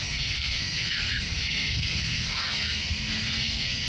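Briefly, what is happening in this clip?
Raccoons crunching and chewing food scattered on the ground close to the microphone, in irregular short bursts, over a steady chorus of night insects.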